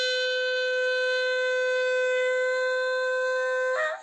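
Bugle holding one long, steady note of a funeral bugle call, played after a few shorter notes; the note cuts off sharply near the end.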